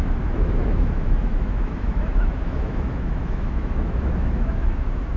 Bösebrücke, Bornholmer Str., Berlin, Deutschland - under bridge, ambience
Bornholmer Str., Berlin, ambience under bridge, trains, bikes, pedestrians
(Tascam DR100MK3, DPA4060)
24 August 2022, ~21:00